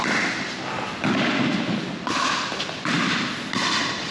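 Pickleball rally: about five sharp pops of paddles striking the plastic ball, and ball bounces, under a second apart, each trailing off in a short echo.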